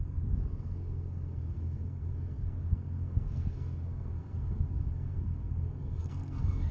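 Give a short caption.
Steady low hum of a Yamaha 190 FSH jet boat's engine idling, with a faint wash of water and wind.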